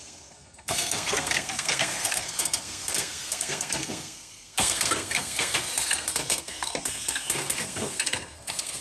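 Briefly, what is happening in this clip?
Automatic cup filling and foil-sealing machine running: dense, rapid clicking and clattering from its rotary indexing mechanism, heard in segments that change level abruptly.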